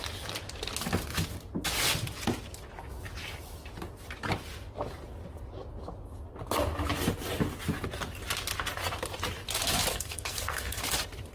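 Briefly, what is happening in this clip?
Plastic packaging crinkling and rustling as products are unpacked by hand, with sharp taps and knocks of items being handled.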